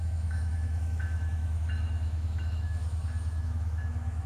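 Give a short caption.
Union Pacific freight train rolling past with a deep, steady rumble that slowly fades.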